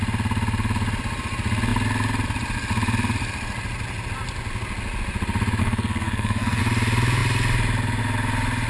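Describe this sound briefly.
ATV engine running under way while the quad is ridden across sand and into shallow river water.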